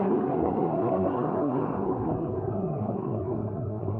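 Four turboprop engines of a low-flying Lockheed C-130 Hercules passing overhead: a loud, steady rushing drone that slowly eases off.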